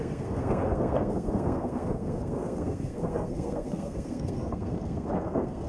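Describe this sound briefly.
Wind buffeting the microphone of a camera on a moving bicycle, a steady rushing noise.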